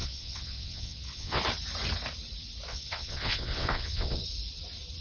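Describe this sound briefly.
Kraft-faced fiberglass insulation batts rustling and crinkling in several short bursts as they are pulled down from the ceiling, over a faint steady high hiss.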